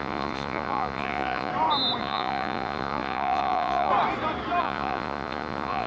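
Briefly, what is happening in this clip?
Indistinct chatter and calls from a group of football players and coaches, several voices overlapping.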